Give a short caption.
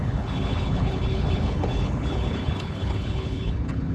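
Road traffic: vehicle engines running.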